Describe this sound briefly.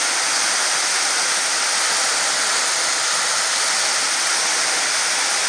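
Waterfall pouring down a tall rock face into a shallow pool: a steady, even rush of water.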